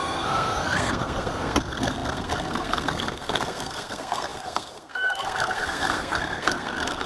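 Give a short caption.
Traxxas Slash RC truck's electric drive motor and gears whining under throttle, over the rattle of its tyres on pavement and grass.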